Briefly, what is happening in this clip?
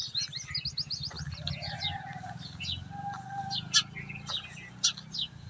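A flock of sparrows chirping continuously in quick, overlapping high chirps, with a few short lower notes mixed in.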